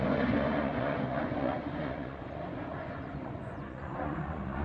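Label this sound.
jet engine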